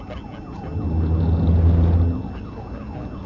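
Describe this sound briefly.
Police car siren on rapid yelp.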